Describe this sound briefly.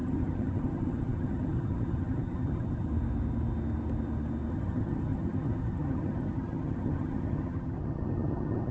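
Cabin noise of a Boeing 737-800 climbing after takeoff, heard from a seat by the wing: the steady rush of its CFM56-7B turbofan engines and the airflow, with a low steady hum.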